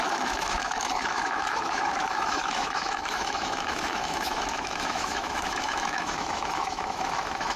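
Plastic toy car pushed by hand along a rough stone wall top, its wheels rolling with a steady whirring rattle.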